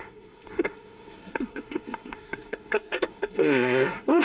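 A toddler hiccuping: a few short, sharp hiccups, with faint mouth clicks in between and a longer breathy burst about three and a half seconds in.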